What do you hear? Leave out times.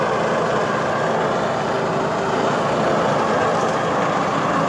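Drovosek DS-80BD7 garden branch chipper with a 7 hp petrol engine running steadily under load while branches are fed in and chipped.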